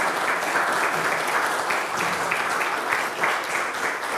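Audience applauding: dense, steady clapping that starts to ease off near the end.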